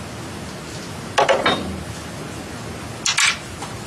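Two short clusters of hard clicks about two seconds apart, three quick clicks and then two, as a snooker cue and rest are handled and set in place on the table.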